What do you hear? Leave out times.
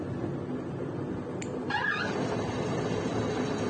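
Metal lathe running with a steady hum.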